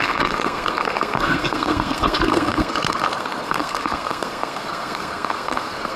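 Waterfall rushing and splashing close to the microphone, with many sharp splashes and drops striking through the steady rush. The sound cuts in abruptly just after the start.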